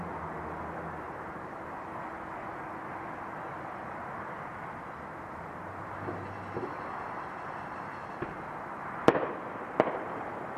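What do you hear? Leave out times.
Fireworks and firecrackers going off around the neighbourhood: scattered sharp bangs over a steady background din.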